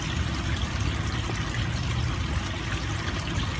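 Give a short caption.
Water steadily trickling and splashing into a garden koi pond, an even running-water sound with no breaks.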